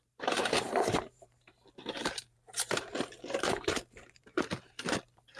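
Rummaging through stored items: irregular rustling and crinkling with sharp knocks and clicks as things are moved and handled.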